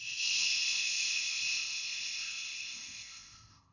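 A steady hiss, mostly high-pitched, that fades in just after the start and fades out just before the end.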